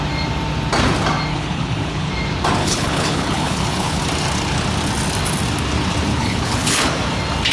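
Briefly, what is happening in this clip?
Italpresse panel press line running with a steady mechanical hum.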